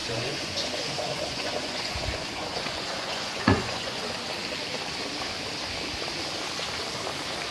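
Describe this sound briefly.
Steady high hiss of outdoor ambience on a woodland footpath.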